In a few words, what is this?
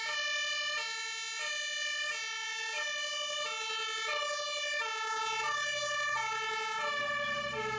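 fire engine siren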